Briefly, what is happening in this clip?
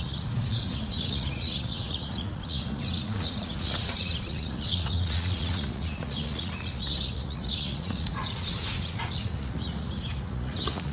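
Small birds chirping busily, many short chirps overlapping, over a steady low hum.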